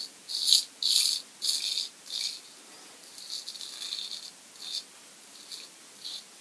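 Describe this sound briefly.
Merkur Progress adjustable double-edge safety razor scraping through lathered stubble on the chin and neck.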